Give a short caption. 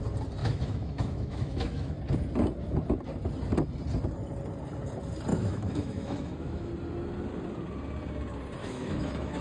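Automated side-loader garbage truck on a Peterbilt chassis, its diesel engine running while the hydraulic arm lifts a wheeled cart, tips it over the hopper and lowers it back down.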